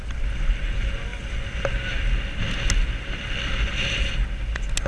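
Wind buffeting a helmet-mounted camera on a mountain bike descending a dirt trail at speed, with the tyres rolling and scrubbing over loose dirt. A few sharp clicks and rattles from the bike.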